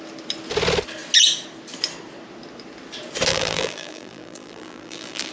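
Budgies: a brief flutter of wings about half a second in, then one sharp, high chirp, and a second flutter near the middle, with faint light clicks between.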